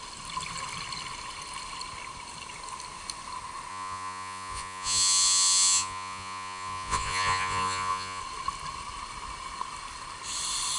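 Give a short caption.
Scuba diver's regulator breathing underwater.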